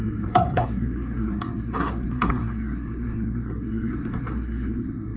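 A serving utensil clinking and scraping against cookware while meat sauce is spooned and spread over the lasagna layers. Two sharp clinks come about half a second in, then softer scrapes, over a steady low hum.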